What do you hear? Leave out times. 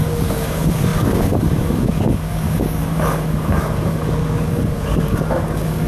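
Amphibious long-reach excavator's diesel engine running steadily with a low hum while the machine digs, with a few sharp knocks from the working arm and bucket.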